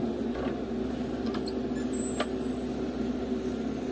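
JCB 3DX backhoe loader's diesel engine running steadily as the backhoe arm swings its bucket into place, with a few light clicks and one sharper knock about two and a half seconds in.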